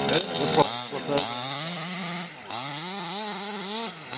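A 1/5-scale RC car's 30.5 cc two-stroke engine running under throttle, its pitch rising and falling repeatedly with two brief dips. The engine is beat, with a little weak compression, and runs pretty rough.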